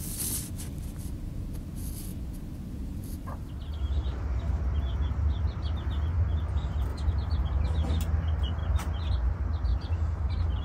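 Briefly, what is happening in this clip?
Domestic chicks peeping.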